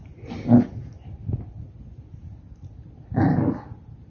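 Shih Tzu puppy growling softly while playing with a toy: one short growl a little under a second in and a longer one near the end.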